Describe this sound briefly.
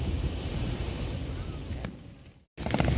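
Fireworks at a distance, heard through wind rumble on the microphone with an occasional sharp pop.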